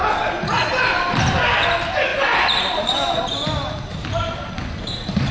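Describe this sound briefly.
Basketball dribbled on a hardwood gym floor during live play, a run of low bounces, under indistinct shouting from players and spectators in a large, echoing gym.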